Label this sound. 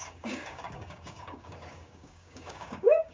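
lamb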